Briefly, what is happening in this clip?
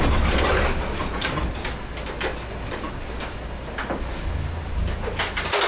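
Knocks and thumps in a small room.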